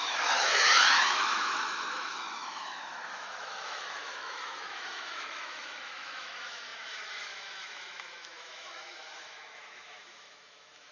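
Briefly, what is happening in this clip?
Radio-controlled model airplane engine making low passes overhead.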